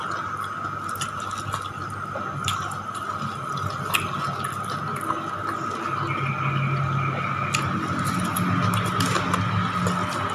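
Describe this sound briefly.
A person chewing a mouthful of rice and fried food with the mouth closed, making scattered wet clicks and smacks, over a steady high-pitched whine.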